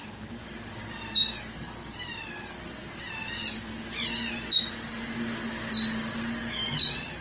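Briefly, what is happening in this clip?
Parrot squeaks from a pair of eclectus parrots in courtship feeding.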